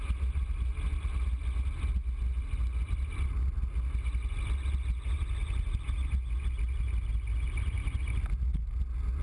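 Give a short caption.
Steady low rumble of wind buffeting a bike-mounted camera's microphone as a road bike descends at speed, with tyre and road noise from the wet pavement.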